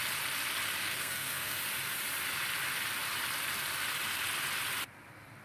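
Ground tomato paste with garlic and ginger sizzling as it fries in oil in a pan; a steady hiss that cuts off abruptly about five seconds in. The oil is separating from the tomato, the sign that the paste is nearly cooked.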